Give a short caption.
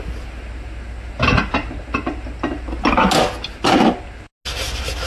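Dishes being hand-washed in a stainless steel sink: a sponge scrubbing glass and plates.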